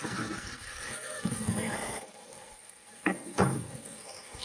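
Ginger-garlic paste frying in hot ghee in an aluminium pot, a steady sizzle as a steel ladle stirs it. After a break, two sharp knocks about a third of a second apart as onions and tomatoes are stirred in.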